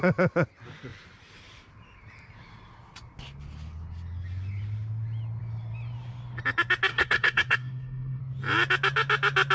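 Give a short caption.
Duck quacking.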